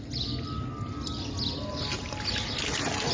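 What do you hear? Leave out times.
Water from a garden hose pouring into a flooded plant pot, with a bird chirping over and over in the background.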